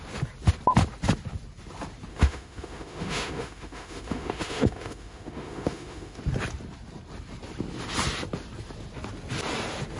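Rustling and handling of camping gear inside a tent: soft fabric rustles broken by scattered clicks and knocks. A sharp click about half a second in and a knock about four and a half seconds in are the loudest.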